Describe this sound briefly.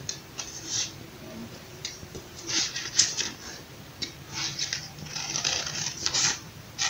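Scissors cutting paper: a faint, irregular run of short snips.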